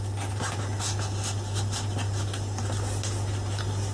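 Fingers handling the card and paper pages of a handmade scrapbook album: faint, scattered soft rustles and light ticks, over a steady low hum.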